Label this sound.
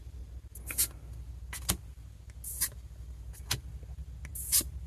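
trading cards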